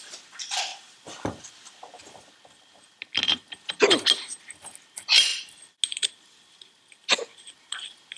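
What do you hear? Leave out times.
Scattered metal clinks and knocks from Holset HX40 turbocharger parts being handled on a workbench, with rag rustling as the compressor wheel is wiped.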